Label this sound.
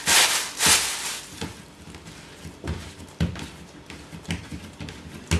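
plastic bag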